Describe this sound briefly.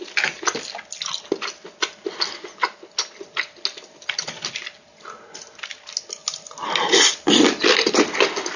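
Close-miked mukbang eating sounds from a spicy noodle meal: wet chewing, slurping and smacking with irregular clicks of utensils and dishes.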